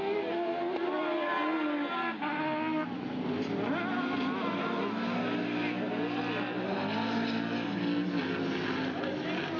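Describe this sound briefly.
Autocross Spezial-Cross buggies with engines over 1800 cc racing on a dirt track, their engines repeatedly revving up and dropping away as they accelerate and shift through the corners.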